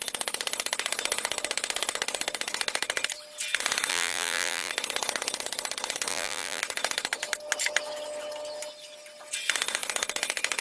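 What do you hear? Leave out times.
Electric power hammer pounding a red-hot steel cleaver blank with a rapid, rattling run of blows, in three bursts with short pauses between them.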